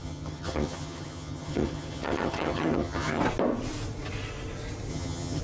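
Lid of a wooden storage compartment under a sofa seat being lifted open: a couple of single knocks, then a burst of clattering knocks in the middle.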